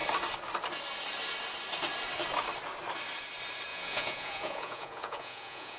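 Pyramid tea bag packing machine running: a dense, high-pitched mechanical clatter with clicks, dropping off briefly about every two seconds in a regular cycle.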